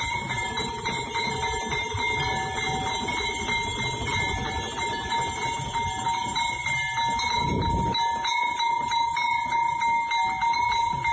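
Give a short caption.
A metal bell rung rapidly and without pause, its ringing tones held steady throughout.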